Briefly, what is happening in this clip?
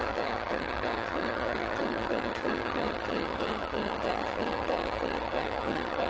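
O-gauge Lionel LionChief Plus steam locomotive running.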